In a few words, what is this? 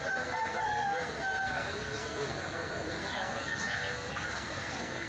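rooster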